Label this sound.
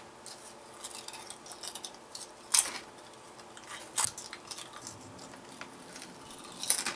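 chip chewing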